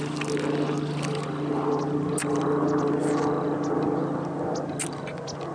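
A man's muffled humming and groaning through closed lips as he holds a mouthful of foaming Mentos and cola in, with a few sharp clicks.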